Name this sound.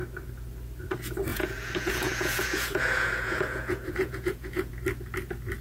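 pen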